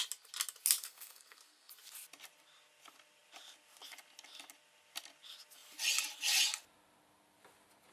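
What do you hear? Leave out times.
Small clicks and taps of metal parts, screws and a hex key being handled while guide blocks are fitted to a homemade band saw.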